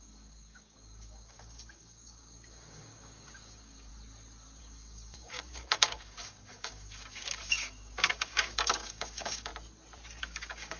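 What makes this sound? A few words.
outdoor ambience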